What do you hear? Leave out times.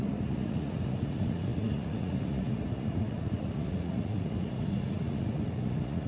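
Steady low mechanical drone of a power plant's machinery, unchanging throughout.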